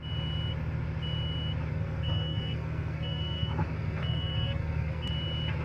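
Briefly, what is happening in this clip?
Kobelco hydraulic excavator's diesel engine running steadily under load, with occasional knocks from the working machines.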